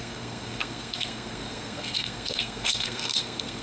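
Light metal clicks and scrapes as a thin tool works the pressed-in rear cover off a small printer stepper motor's steel can. The clicks are scattered, come more often in the second half, and the loudest falls near the end as the cover comes loose.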